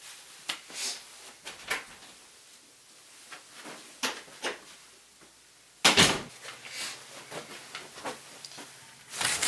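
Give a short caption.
Doors and cupboards being handled.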